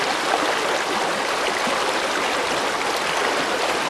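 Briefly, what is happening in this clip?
Small creek rushing steadily over a shallow rocky riffle.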